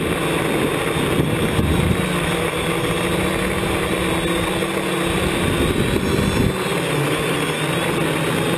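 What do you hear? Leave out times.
Hexacopter's six electric motors and propellers, heard from its onboard camera: a steady buzzing whine whose pitch shifts up and down several times as the flight controller changes motor speeds.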